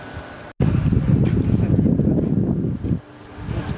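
Wind buffeting the camera microphone: a loud, low rumble that starts abruptly about a second in after a short cut in the sound, eases off near three seconds and gusts back near the end.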